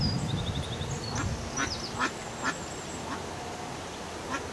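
A duck quacking a few short times, with a small bird chirping high in the background.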